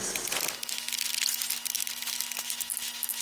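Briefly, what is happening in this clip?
Hands working on the plastic casing of HeadPlay FPV goggles, making scattered small clicks, scrapes and rustles, over a faint steady hum.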